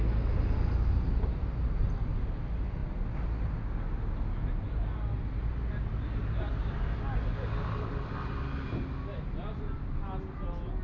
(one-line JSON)
{"title": "滬尾漁港, Tamsui Dist., New Taipei City - Walking along the fishing port", "date": "2016-04-07 20:41:00", "description": "Walking along the fishing port", "latitude": "25.17", "longitude": "121.44", "altitude": "5", "timezone": "Asia/Taipei"}